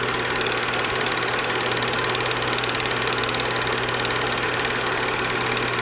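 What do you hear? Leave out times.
8mm film projector running: a steady motor hum with a mechanical whir that does not change.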